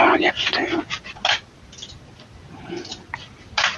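A soft breathy murmur in the first second, then a handful of faint, sharp clicks spread through the quiet, the clearest about one and a half seconds in and near the end.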